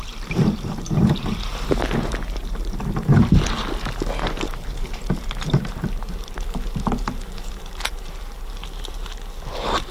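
Rice snack pot handled underwater, heard through a hydrophone: irregular knocks, taps and scrapes as the pot is tipped, turned and shaken out, with a louder thump about three seconds in.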